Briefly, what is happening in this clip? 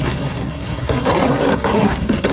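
Plastic hose nozzle of a toy street sweeper scraping and rustling through a pile of loose debris on a wooden tabletop, over a steady low hum.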